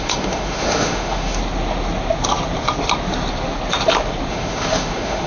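A handful of light clicks and scrapes from a small screwdriver prying at the plastic housing and circuit board of an LED lamp being taken apart.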